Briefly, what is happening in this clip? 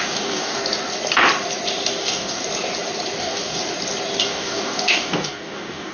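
Kitchen faucet running into the sink while paintbrushes are rinsed under it.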